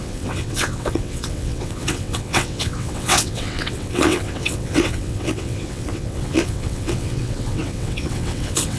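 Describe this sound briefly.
Close-miked ASMR eating: crisp, irregular crunches and chewing as cereal-topped frosted cupcakes and loose cereal rings are bitten.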